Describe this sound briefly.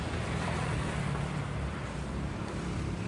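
Steady street traffic noise with a low rumble.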